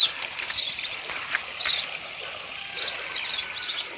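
Shallow rocky creek trickling faintly, a thin steady water sound from a stream just beginning to run again, with scattered short high chirps.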